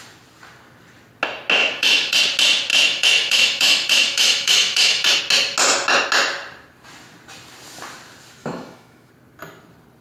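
Hammer tapping on the lower mounting bolt of a Honda Grom's rear shock to drive it out: a quick, even run of about twenty light strikes, about four a second, lasting about five seconds, then one more knock. The bolt is stubborn because the swingarm still puts a little tension on it.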